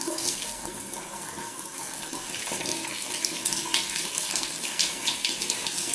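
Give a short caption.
Shower water running steadily from an overhead head, splashing onto an outstretched hand and the tiled floor by the drain. The water is still running cold, which the owner puts down to a faulty mixing cartridge.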